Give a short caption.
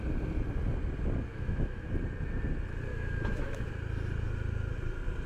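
Motorcycle engine running steadily while riding, a low even drone that rises and falls only slightly.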